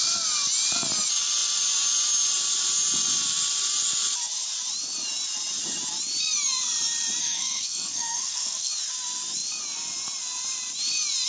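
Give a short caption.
Angle grinder with a cut-off disc slicing through a forged steel plate. Its high whine wavers and glides in pitch as the disc bites and eases off, and the sound jumps abruptly several times between joined shots.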